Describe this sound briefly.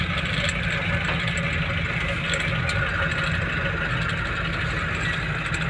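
Car engine and tyre noise heard from inside the cabin while driving slowly: a steady low hum.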